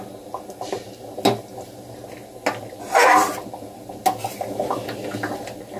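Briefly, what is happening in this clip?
Dal boiling in a metal pan on a gas stove: irregular bubbling and popping over a steady low hum.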